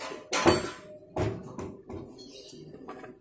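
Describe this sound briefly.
Steel engine parts clinking and scraping as a motorcycle's magneto flywheel rotor is fitted by hand onto the crankshaft.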